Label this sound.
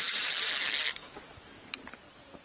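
fishing reel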